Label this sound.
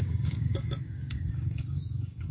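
rooster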